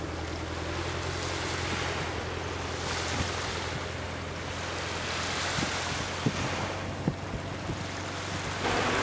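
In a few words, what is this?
ocean waves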